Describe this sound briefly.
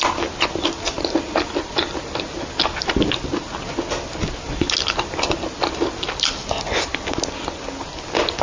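Close-miked eating sounds of chicken being chewed and bitten off the bone by hand: irregular wet mouth clicks and crunches, with several sharper snaps.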